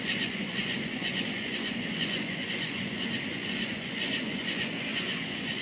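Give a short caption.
Night chorus of crickets: a dense, rapidly pulsing trill, with a higher chirring that comes and goes.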